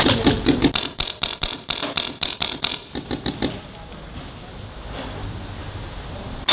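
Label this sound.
paintball marker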